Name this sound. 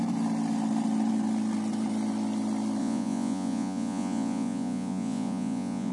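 car engine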